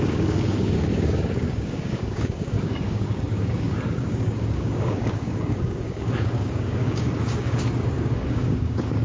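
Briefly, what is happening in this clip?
Oxelo MF500 inline skate wheels rolling over paving tiles and asphalt.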